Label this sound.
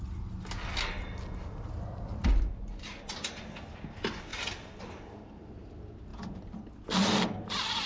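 drill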